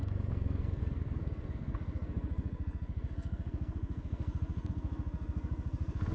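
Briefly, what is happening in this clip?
Small motorcycle engine heard from the rider's seat, running at low revs with an even, fast pulse.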